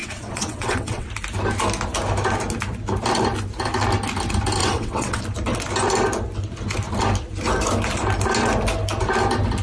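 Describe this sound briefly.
Budgerigars pecking and cracking seeds from a millet spray: a faint, fast run of small clicks and ticks.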